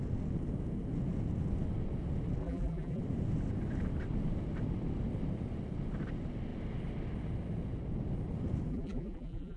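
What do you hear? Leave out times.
Wind rushing over the camera microphone of a paraglider in flight, a loud, steady low rush of airflow.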